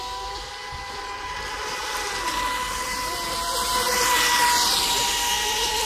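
Electric RC speedboats running flat out on open water: a steady high-pitched motor whine with several tones. It swells to its loudest, with a rush of spray hiss, as a boat passes about four and a half seconds in.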